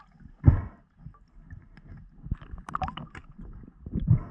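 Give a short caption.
Water gurgling and sloshing as heard by an underwater camera, broken by several sharp knocks.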